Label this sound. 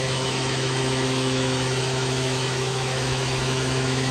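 hum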